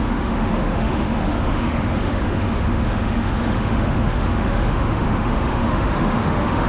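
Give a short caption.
Steady wind rush on a handlebar-mounted action camera and tyre noise from a bicycle riding along a city street, with road traffic alongside.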